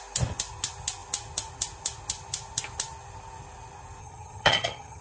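Gas hob's spark igniter clicking rapidly, about four clicks a second for some three seconds, then stopping as the burner lights. Near the end a stainless steel saucepan is set down on the cast-iron pan support with a short metallic clatter.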